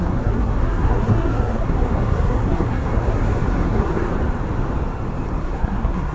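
Steady wind and road rumble while riding a TVS Jupiter 125 scooter at about 55 km/h, the wind buffeting the microphone and covering the engine.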